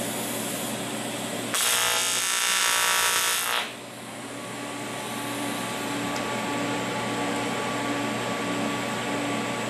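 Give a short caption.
AC TIG arc buzzing on 7075 aluminum as the seam is spot-welded.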